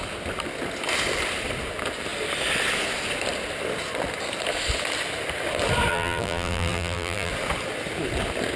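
Ice skate blades scraping and carving on rink ice, heard close up on a body-worn camera with air rushing over the microphone, and a few sharp knocks.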